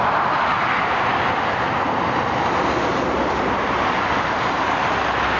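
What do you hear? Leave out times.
Steady road traffic noise from cars and lorries, mostly tyre roar, swelling several times as vehicles pass close by.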